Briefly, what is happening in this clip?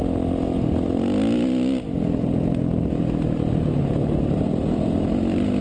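Dirt bike engine running hard while riding, its note climbing and falling with the throttle.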